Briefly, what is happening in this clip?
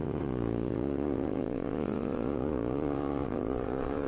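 Aprilia Tuono 1000R's V-twin engine, heard from the rider's seat, revving hard. Its pitch rises and falls over and over as the bike accelerates out of bends and slows into them, with a few abrupt breaks in the pitch.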